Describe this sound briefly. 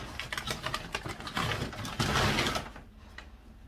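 Wrapping paper crinkling and rustling in irregular bursts as a package is unwrapped by hand.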